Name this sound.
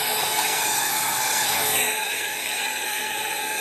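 hair dryer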